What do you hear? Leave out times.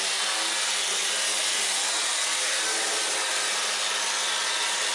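Small two-stroke gas engine of a quarter-scale RC Chevy pickup, running loud and buzzing like a chainsaw.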